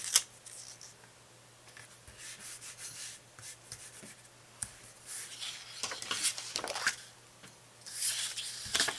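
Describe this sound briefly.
Paper pages of a disc-bound planner being handled and turned, rustling and rubbing in irregular spells, with scattered sharp clicks.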